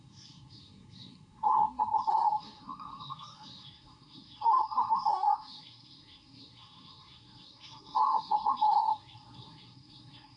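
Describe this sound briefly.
Zebra dove (perkutut) cooing.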